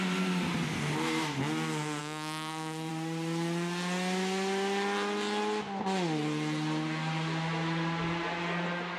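Opel Astra rally car's engine under hard acceleration. Its pitch dips briefly at a gear change near the start, then climbs steadily for about four seconds and drops sharply at another upshift about five and a half seconds in. After that it holds fairly steady as the car pulls away.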